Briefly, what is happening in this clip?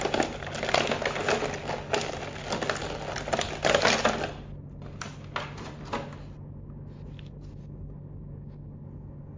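Hard plastic dollhouse pieces being handled in a plastic packaging tray.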